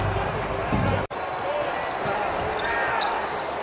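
Basketball court sound: a ball bouncing on the hardwood floor with faint court noise. It breaks off sharply about a second in and then carries on quieter.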